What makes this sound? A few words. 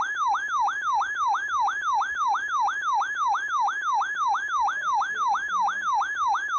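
weather radio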